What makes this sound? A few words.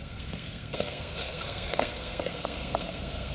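frying food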